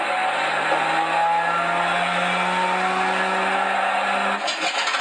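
Engine-start sound of a Daimler-Benz aero engine, played loud by a Mr. RC Sound V4 sound module through two 3-inch speakers: it starts abruptly with a steady whining tone, then about four seconds in it changes to a rough, rattling engine run.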